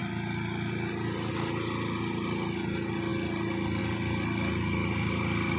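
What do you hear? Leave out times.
A small engine running at a steady speed.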